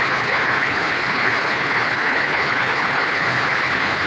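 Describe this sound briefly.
Steady rain, an even hiss that stays at the same level throughout.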